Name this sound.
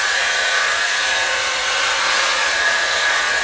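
hair clippers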